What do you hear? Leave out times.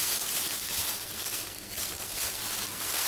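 Disposable plastic apron crinkling and rustling in an uneven, continuous run of crackles as it is unfolded and put on.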